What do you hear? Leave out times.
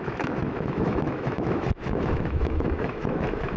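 Paintball markers firing rapid, overlapping strings of shots during a speedball game, a dense crackle of sharp pops.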